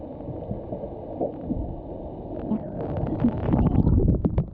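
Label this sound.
water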